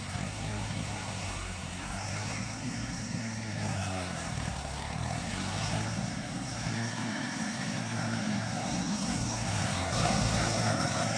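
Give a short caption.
Diesel farm tractor engine running hard as it tries to pull a loaded trailer out of deep mud.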